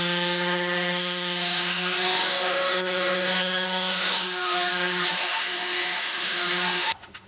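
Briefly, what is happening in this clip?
Handheld electric power tool running steady and whining while it works a curved wooden canoe part.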